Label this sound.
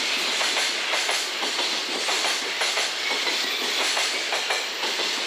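freight train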